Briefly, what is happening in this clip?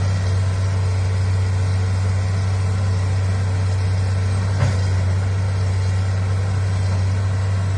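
Hitachi crawler excavator's diesel engine running steadily with a low drone.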